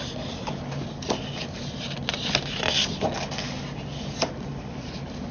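Sheets of scrapbook paper rustling and sliding as they are handled and turned over, with a few light clicks and taps.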